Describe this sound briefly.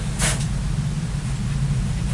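A steady low background hum.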